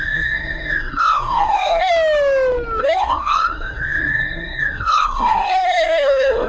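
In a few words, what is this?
siren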